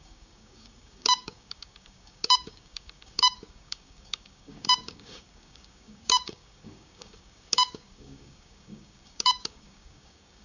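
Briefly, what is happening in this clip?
LEGO Mindstorms EV3 brick's built-in speaker giving a short beep at each button press while its LeJOS menu is navigated.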